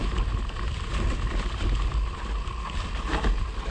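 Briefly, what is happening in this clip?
Mountain bike riding over a trail covered in dry fallen leaves: the tyres crackle through the leaves while wind buffets the microphone with a steady low rumble.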